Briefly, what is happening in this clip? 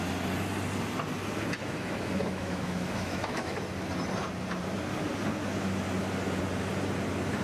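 A heavy earthmoving machine's diesel engine running steadily, over the rushing of a flooded river. A few light knocks sound now and then.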